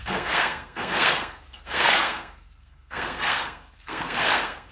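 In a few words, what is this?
scraping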